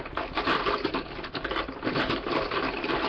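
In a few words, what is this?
colouring utensils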